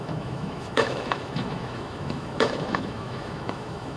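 Consumer fireworks cake (Color Fish, 16-shot) firing: two sharp reports about a second and a half apart, with a few faint ticks between them.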